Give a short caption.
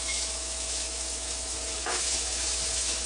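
Chopped onions sizzling in hot avocado oil in a stainless steel pan, the sizzle starting abruptly as the onions go in. A spoon scrapes and clinks against the pan as they are stirred.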